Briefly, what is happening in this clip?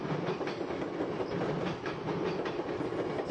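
A commuter train of electric multiple-unit cars passing, its wheels keeping up a steady run of clickety-clack over the rail joints.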